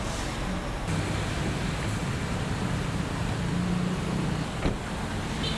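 Steady road traffic noise from a busy city street, a low rumble under a broad hiss. There is a single sharp click about four and a half seconds in and a few short high-pitched tones just before the end.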